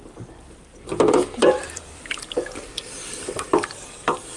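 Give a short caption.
A wooden spoon stirring cherry filling in a stainless steel pot, scraping and knocking irregularly against the pot.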